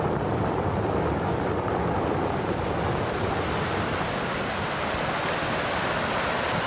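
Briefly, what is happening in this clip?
Muddy flash-flood water rushing in a steady, continuous wash of noise, with wind buffeting the microphone.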